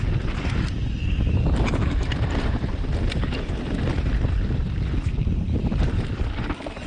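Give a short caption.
Mountain bike descending a rough dirt and rock trail, heard close up from the bike: wind buffeting the microphone over the rumble of tyres on dirt and stones, with a constant patter of small knocks and rattles from the bike over the bumps.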